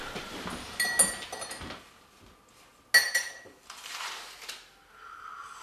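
A brief thump, then clinks of a spoon against a ceramic mug, each with a short ring; the sharpest about two and a half seconds in. Near the end comes a soft sip from the mug.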